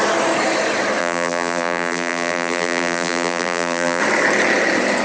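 A field of dirt-track stock cars racing, many engines running together in a loud, steady drone.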